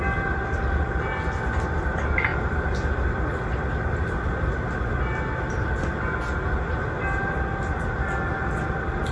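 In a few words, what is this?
dog chewing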